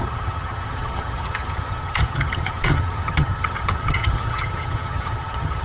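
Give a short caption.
Scattered light clicks and taps as hands handle a multimeter's circuit boards and plastic case, over a steady low hum.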